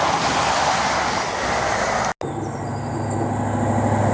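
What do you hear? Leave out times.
High-speed express passenger train passing at speed on the main line.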